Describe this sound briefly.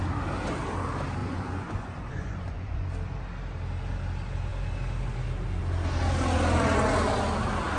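Road traffic passing close by.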